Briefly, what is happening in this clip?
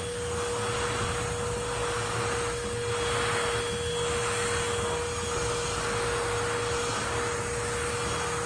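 Handheld vacuum cleaner running on carpet, its motor holding one steady pitch as it sucks up chip crumbs.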